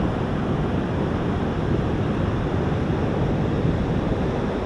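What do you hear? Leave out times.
Ocean surf breaking on a sandy beach, a steady wash of noise, mixed with wind on the microphone.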